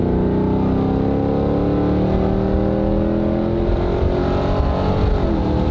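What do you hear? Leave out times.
Ram TRX's supercharged 6.2-litre V8 accelerating through a Corsa Extreme exhaust.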